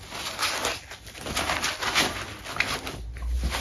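Irregular rustling and crinkling of a plastic bag and a fabric drawstring project bag as a knitting project is packed away and the drawstrings are pulled shut.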